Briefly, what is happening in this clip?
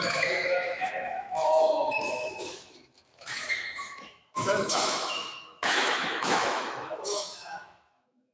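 Badminton play in a large, echoing indoor hall: several sharp hits that ring on in the echo, mixed with voices.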